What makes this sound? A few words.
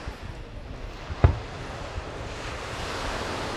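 fireworks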